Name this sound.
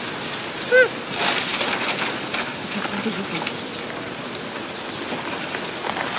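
monkey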